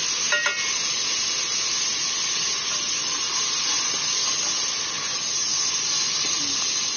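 Garlic, onion and freshly added ground spices sizzling in oil and a little water in an aluminium pot while being stirred with a wooden spoon: a steady hiss, with one short knock under half a second in.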